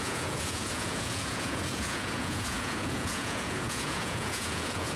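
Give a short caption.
Freight train tank cars rolling past slowly: a steady rumble of steel wheels on the rails, with a few faint clicks.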